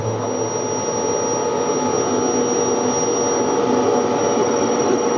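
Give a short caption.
Electric air blower on a pulse jet test stand, running with a steady whir and a few thin whining tones just after the engine shuts off.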